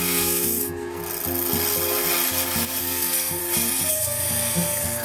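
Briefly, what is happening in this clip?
Steel turning tool cutting into a spinning wooden pot blank on a wood lathe: a continuous rasping scrape of steel on wood.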